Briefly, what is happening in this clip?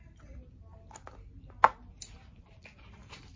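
Close-up eating sounds: chewing and mouth noises from eating sauced chicken wings.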